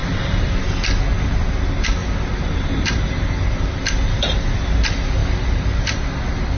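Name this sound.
clock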